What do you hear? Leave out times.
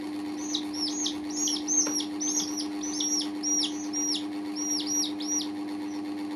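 Baby chicks peeping.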